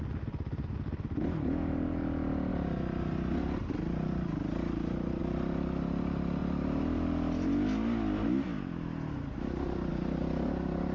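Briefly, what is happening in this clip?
Dirt bike engine being ridden hard off-road, its revs rising and falling again and again with the throttle.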